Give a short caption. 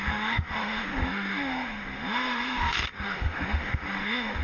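Dirt bike engine being ridden hard, its revs climbing and dropping again and again as the rider works the throttle and shifts gears, with wind buffeting the microphone.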